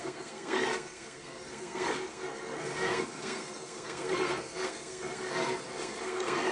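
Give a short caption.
Donmet 132A micro gas welding torch flame hissing steadily on a steel heating pipe.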